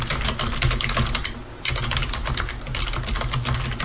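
Computer keyboard typing: a quick run of faint keystrokes with a brief pause near the middle.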